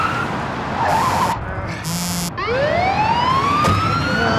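Police car siren winding up about halfway through: a single wail rising slowly in pitch. Before it, two short bursts of hiss.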